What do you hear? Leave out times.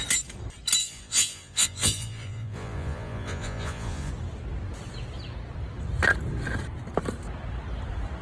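Metal grilling tools handled on a fire-pit grill grate: a quick run of about five sharp clicks, later a single knock and a ringing metallic clink, over a steady low background noise.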